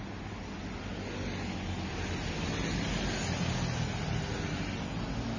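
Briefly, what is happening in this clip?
Road traffic: cars and motorbikes driving past on a multi-lane road, a steady rush of tyres and engines that swells several times as vehicles go by.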